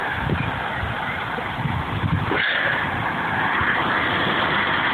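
A faint road vehicle approaching, its noise growing slowly louder through the second half.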